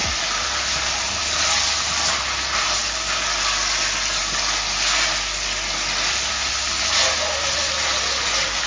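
Rabbit pieces and chopped garlic sautéing in olive oil in a stainless steel pot: a steady sizzle.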